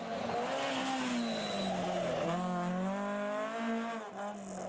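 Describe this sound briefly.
Rally car engine revving hard, its pitch repeatedly climbing through the gears and dropping off again, with tyres squealing as the car slides through the corners.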